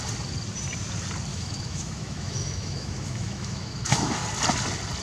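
Outdoor forest ambience with a steady low rumble and a few short, high chirps, then a brief burst of rustling branches and leaves about four seconds in as monkeys climb and jump through the tree.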